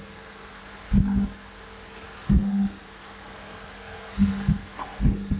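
About five short, dull low thumps at uneven intervals, over a faint steady hum.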